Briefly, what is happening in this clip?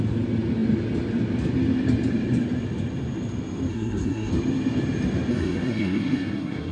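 PKP Intercity passenger coaches rolling past, wheels clicking over the rail joints with a high wheel squeal.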